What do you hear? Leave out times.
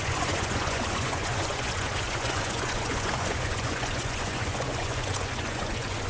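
Steady rushing water of a mountain stream or torrent, running evenly, with a few faint ticks.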